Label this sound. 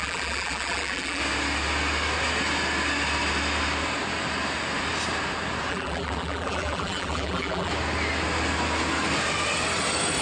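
freight train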